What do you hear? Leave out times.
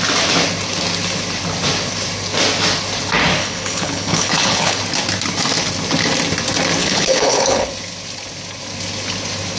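Silicone spatula scraping and knocking against a nonstick pot while broad beans are stirred, in two spells of clatter with a short pause between. A low steady hum runs underneath.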